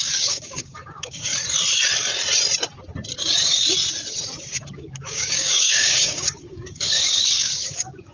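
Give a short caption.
Steel knife blade being drawn by hand across a wet whetstone of around 1000 grit.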